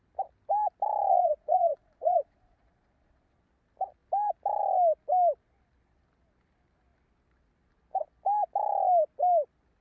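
Spotted dove hen cooing: three phrases about four seconds apart, each of about five short, arched coo notes with a longer note in the middle.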